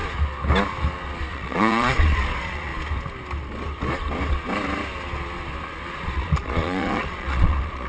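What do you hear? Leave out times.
KTM 85cc two-stroke dirt bike engine revving up and dropping back over and over as the throttle is worked and the gears change.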